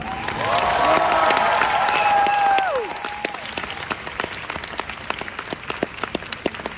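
Theatre audience cheering with long held whoops for a few seconds, then applauding, the clapping thinning to scattered claps.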